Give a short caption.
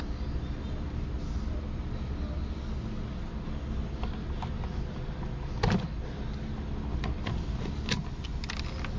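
Scattered metallic clicks and knocks from a flathead screwdriver loosening the hose clamp on a throttle-body intake duct, and from the rubber duct being worked loose and pulled off, over a steady low background hum.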